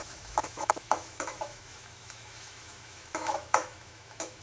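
Metal spatula stirring and scraping a tempering of chopped shallots, dried red chillies and curry leaves in hot coconut oil in a kadai, with a faint sizzle under it. Several quick scrapes come close together in the first second and a half, then a few more near the end.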